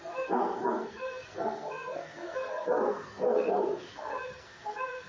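Dogs barking repeatedly in a shelter kennel room, barks coming every half second or so with the loudest around three seconds in.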